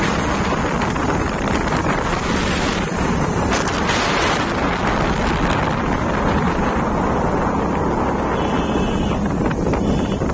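Wind rushing over the microphone of a phone filming from a moving motorbike, with the engine's steady low drone underneath.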